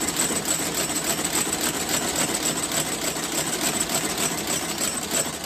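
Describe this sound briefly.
Outsole stitching machine sewing a boot's sole to its welt.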